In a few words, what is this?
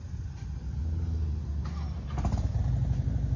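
motorcycle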